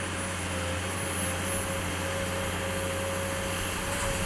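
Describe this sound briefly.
Komatsu PC210 excavator's diesel engine running under load with a steady whine that rises and drops away several times, and scattered sharp knocks and clanks from the bucket working rock.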